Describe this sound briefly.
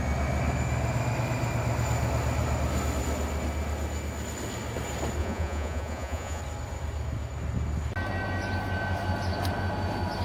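Diesel locomotive engine running close by.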